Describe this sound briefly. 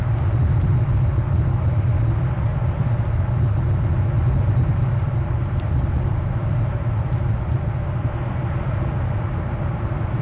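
Steady low rumble of wind buffeting an outdoor camera microphone, rising and falling a little in strength, with no bird calls.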